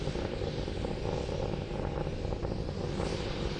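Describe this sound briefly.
Starship SN10's Raptor rocket engines heard from the ground during ascent: a steady low rumble, dotted with crackling.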